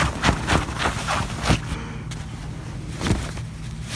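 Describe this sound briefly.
Bedding rustling and scratching as a small dog wriggles and rolls on a bed sheet while being rubbed by hand.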